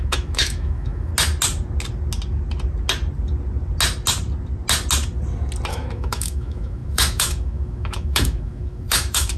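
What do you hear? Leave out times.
Click-type torque wrench clicking over as each cam cover screw reaches its set torque of 120 inch-pounds.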